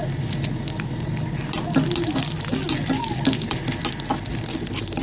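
A steel spatula stirring cashews as they fry in an iron kadai, making irregular metal-on-metal clinks and scrapes against the pan that come thick from about two seconds in. Under them is a faint steady hiss of frying.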